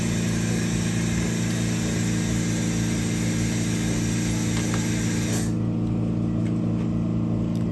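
A steady low machine hum with a faint hiss above it; the hiss drops away about five and a half seconds in.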